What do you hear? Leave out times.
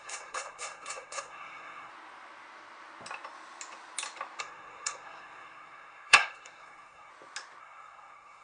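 Metal parts and a steel wrench clinking and knocking while bolts on a cast-metal knife sharpener are tightened and its parts are handled.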